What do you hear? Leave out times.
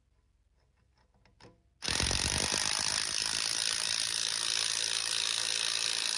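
Cordless power wrench running on an exhaust clamp bolt through a long extension, tightening the clamp on the catalytic converter's anti-theft strap.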